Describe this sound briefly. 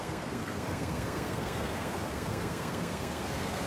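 Heavy rain falling, a loud steady hiss that swells and eases in waves.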